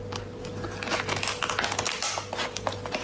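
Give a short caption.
A large cooked lobster's shell being cracked and pulled apart by hand: irregular clusters of crackling, snapping and crumpling.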